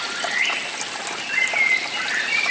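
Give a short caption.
Water trickling steadily, like a small stream.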